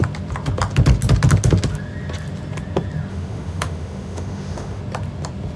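Slime being squeezed and kneaded in the hands, giving a quick run of small wet clicks and pops that is loudest about a second in, then scattered single clicks. A steady low hum runs underneath.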